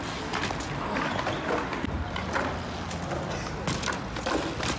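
Mountain bike clattering on concrete during tricks: a string of irregular sharp knocks and clacks.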